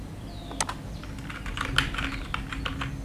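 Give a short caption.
Typing on a computer keyboard.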